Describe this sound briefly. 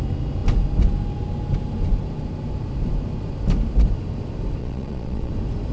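Low, steady rumble of a car's engine and tyres heard from inside the cabin while driving slowly.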